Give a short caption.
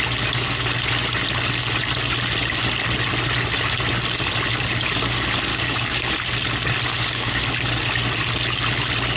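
Small garden pond waterfall: water trickling and pouring steadily over stacked stones into the pond.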